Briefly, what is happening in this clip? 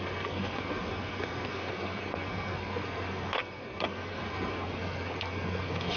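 Creek water flowing steadily over stones. A few sharp knocks cut through it.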